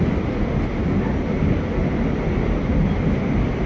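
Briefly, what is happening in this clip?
R46 subway train running along the track: a steady rumble and rattle of wheels on rail.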